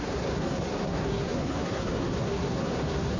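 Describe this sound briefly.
Electric motor and propeller of a model PT-17 Stearman biplane running in flight, heard from a camera on the plane under heavy wind rush.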